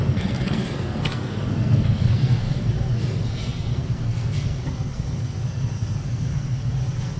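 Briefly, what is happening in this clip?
Steady low rumbling hum, with a few light clicks and knocks as vegetables and utensils are handled on a counter.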